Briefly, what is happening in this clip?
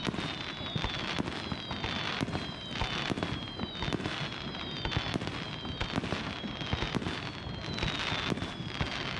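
A continuous barrage of aerial firework shells launching and bursting in quick succession, with sharp bangs throughout. Whistles falling in pitch sound again and again over the bursts.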